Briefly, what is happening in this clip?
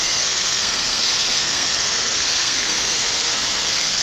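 CNC plasma torch cutting 10 mm steel plate: a loud, steady hiss from the plasma arc.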